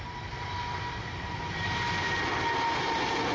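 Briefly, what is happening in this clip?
Boeing 777-300ER's twin GE90-115B turbofans at takeoff thrust as the jet lifts off and climbs out.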